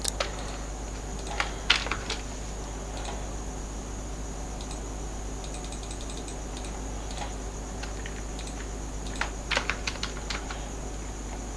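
Computer keyboard keys pressed a few at a time in scattered groups, the busiest run about nine seconds in, over a faint steady high-pitched whine.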